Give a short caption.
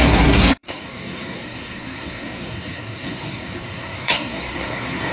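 City street traffic noise with motorbikes and cars passing, heard from inside a parked car.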